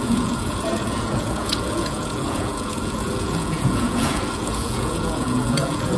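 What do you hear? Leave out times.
Meat sizzling on a hot iron serving plate: a steady hiss.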